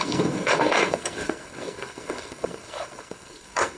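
Hands handling the new fuel filter's plastic fuel-line connectors: a rustle of scraping and tapping in the first second and a half, then one sharp click near the end.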